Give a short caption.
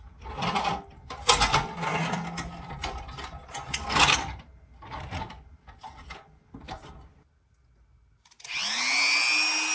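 Pressed-steel toy truck rolled back and forth by hand on a wooden surface, its worn wheels rattling and scraping in short bursts.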